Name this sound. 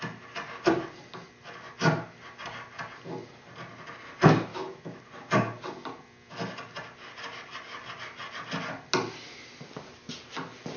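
chisel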